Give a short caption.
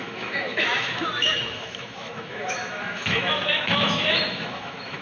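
Basketball game in a school gym: a basketball bouncing on the hardwood court among voices and shouts from spectators and players.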